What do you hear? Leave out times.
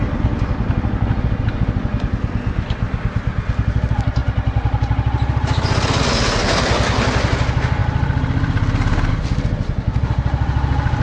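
Royal Enfield Bullet's single-cylinder engine running steadily while the motorcycle is ridden, its exhaust pulsing with a rapid even beat.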